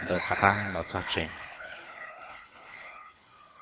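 A rooster crowing once: a long drawn-out call that fades out, following about a second of a person speaking.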